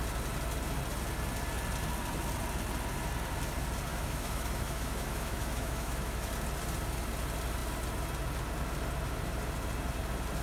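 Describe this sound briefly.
Helicopter cabin noise in flight, heard from inside the cockpit: a loud, steady, deep drone from the rotor and engine with a hiss over it.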